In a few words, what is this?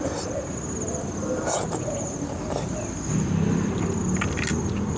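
slurping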